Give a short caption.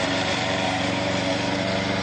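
A remote-controlled walk-behind lawn mower's small petrol engine running steadily at constant speed as the mower drives itself across the grass.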